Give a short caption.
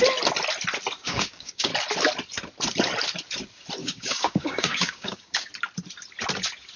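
Water splashing and dripping in an ice-fishing hole as a hooked small lake trout is hauled up through it, a dense run of irregular splashes and drips.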